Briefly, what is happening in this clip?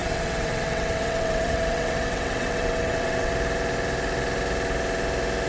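A Park Voyager CNC bridge saw ripping a stone slab, its blade cutting steadily as the head feeds along the cut. The sound is a steady whine over a broad hiss.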